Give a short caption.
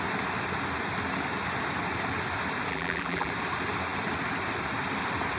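Shallow rocky stream, its water running steadily over stones and a small cascade.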